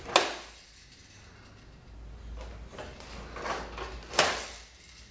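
Plastic push-along baby walker being pushed over a wooden floor: quiet rolling and rattling, with two sharp knocks, one just after the start and a louder one about four seconds later.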